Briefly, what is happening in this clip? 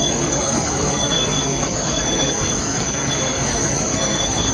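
Steady hum and rushing noise of a metro station platform with a subway train standing at it, doors open. A low drone runs underneath, and a faint high whine comes and goes through most of it.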